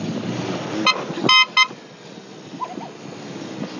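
Car horn tooting three times in quick succession, a short toot, a longer one, then a short one and a half, about one and a half seconds in. Under it runs the low rumble of cars rolling slowly.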